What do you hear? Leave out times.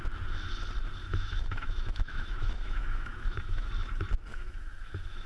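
Wind buffeting a GoPro's microphone during a fast mountain-bike descent, over the constant rumble and rattle of the YT Capra's knobbly tyres and frame on a loose gravel and rock trail. A higher whirring rises and falls in a few stretches.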